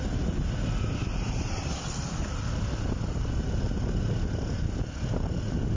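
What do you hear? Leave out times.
Steady low drone of a moving vehicle's engine and road noise, heard from on board, with no change in pace.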